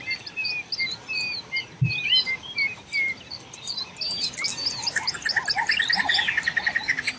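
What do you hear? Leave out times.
Morning chorus of many wild birds chirping and whistling.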